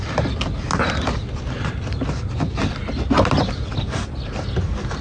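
Light knocks and scuffs of a carpet-covered length of split plastic conduit being pushed into place over a cable: one sharp knock about a second in and a short cluster of knocks a little past three seconds.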